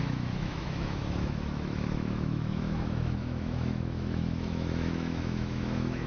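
An engine running steadily at low revs, an even low hum with no change in speed.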